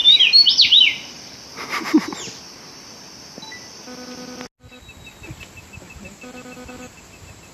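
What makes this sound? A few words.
bird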